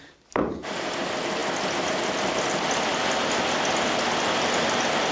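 Newspaper printing press running: a steady rushing machine noise that starts suddenly about half a second in.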